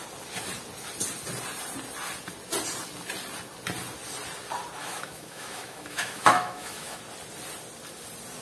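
Wooden spoon stirring crumbly sour-cassava-starch dough in a plastic bowl: faint scraping with irregular knocks of the spoon against the bowl, the loudest about two-thirds of the way through.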